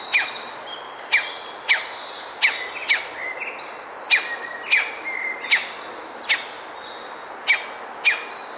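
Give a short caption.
Green woodpecker chicks calling from the nest hole.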